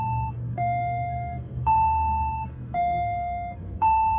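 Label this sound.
warning chime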